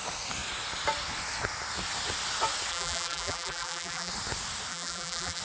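Shrimp and their oil-and-vinegar paprika marinade sizzling and hissing steadily on a very hot iron plancha as the liquid flashes to steam. Metal tongs tick and scrape against the pan as the shrimp are stirred.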